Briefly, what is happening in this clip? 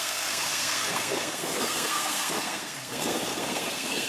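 Jeep Grand Cherokee driving over a rocky dirt track.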